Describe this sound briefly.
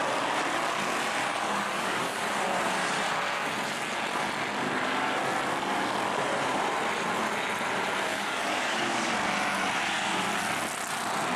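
A field of street stock race cars lapping a short oval at speed. Their engines make a continuous loud drone, with pitch sliding up and down as cars pass.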